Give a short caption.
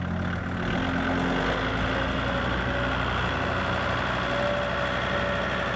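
Kubota tractor's diesel engine running as the loader tractor drives.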